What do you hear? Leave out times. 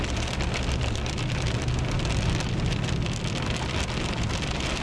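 Extremely heavy rain pouring down steadily on and around a truck, a dense even hiss, with a low hum of the vehicle underneath.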